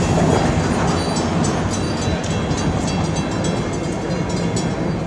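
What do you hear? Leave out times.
Electric multiple-unit commuter train pulling out of the station.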